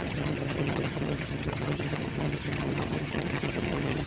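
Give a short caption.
Kick scooter's knobby tyres rolling fast over a wet gravel roadbase, a steady rumble with grit crackling and small ticks, while wind buffets the microphone.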